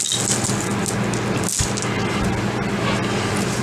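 Costume jewelry being handled: metal chain and beads of a multi-strand silver-tone necklace clinking and rustling as it is picked up, with two brief louder rustles, about a quarter second in and near the middle.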